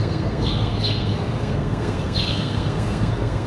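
Steady low hum of supermarket refrigeration and ventilation, with short high chirps repeating irregularly about once a second.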